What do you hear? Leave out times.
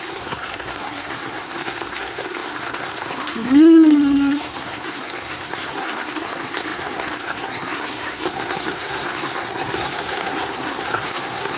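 Pork stew with potatoes, carrots and green peas simmering in a pan, bubbling and sizzling steadily over a steady low hum.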